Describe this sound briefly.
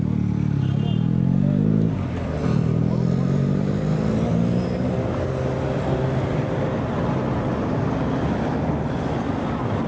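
City street traffic with cars passing.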